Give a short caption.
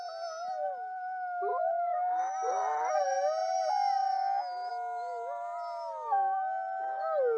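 A pack of wolves howling together.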